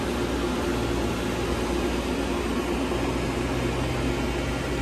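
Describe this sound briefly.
Steady electrical hum and fan whir from a powered-up Doosan Puma TT1800SY CNC lathe, heard at its open electrical cabinet with the Fanuc servo and spindle drive amplifiers switched on.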